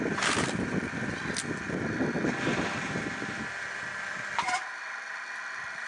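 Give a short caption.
Motor-driven firewood splitter running steadily while logs are split on it, with the wood cracking and splintering sharply several times as pieces break apart.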